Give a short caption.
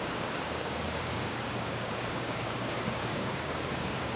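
Floodwater rushing steadily over a submerged causeway, spilling over its concrete edge.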